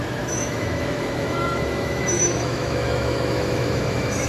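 Willis RTM100 CNC vertical machining center's spindle running at a held speed during a stepped speed run-up, a steady hum with a few steady whine tones. A faint short high chirp recurs about every two seconds.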